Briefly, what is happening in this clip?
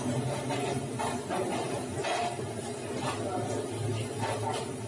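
Steel pots, pans and utensils clinking and knocking against each other.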